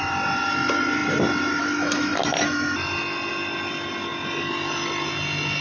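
Hydraulic compression press for ACSR conductor joints running with a steady mechanical hum whose note shifts about three seconds in. A knock comes about one and a half seconds in, and a few sharp metallic clanks, the loudest sounds, follow about a second later.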